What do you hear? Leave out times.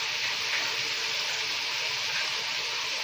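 Fry jack dough frying in hot oil in a skillet.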